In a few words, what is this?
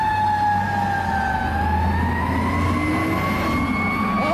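fire truck siren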